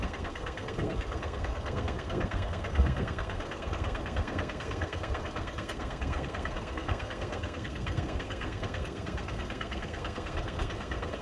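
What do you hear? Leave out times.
Engine of a river pontoon ferry running steadily under way, heard from on deck.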